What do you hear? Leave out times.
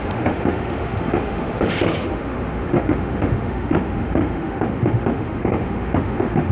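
Fireworks display.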